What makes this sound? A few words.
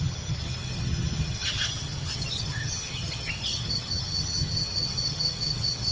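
insect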